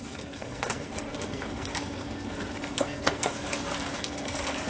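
Thickened soy-and-cornstarch sauce boiling and sizzling in a wok as fried chicken pieces and broccoli are pushed in from a tray with wooden chopsticks. A few sharp clicks and taps come from the chopsticks and food against the wok and tray.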